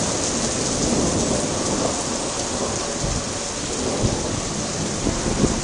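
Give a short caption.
Heavy rain pouring steadily in a thunderstorm.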